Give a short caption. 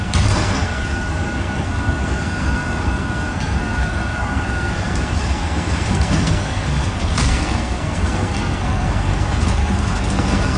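Inside a bus moving at speed on a motorway: a steady low engine and road rumble with a thin, steady high whine, and a few sharp knocks and rattles from the bodywork.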